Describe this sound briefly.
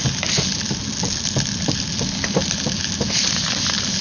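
Ćevapčići and a slab of marbled beef sizzling on the hot griddle plate of an O-grill portable gas grill, a steady hiss with many small spitting crackles as the raw meat is laid down.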